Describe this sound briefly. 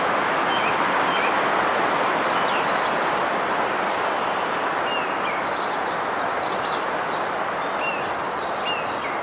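Forest ambience: a steady rushing background with small birds chirping and trilling throughout.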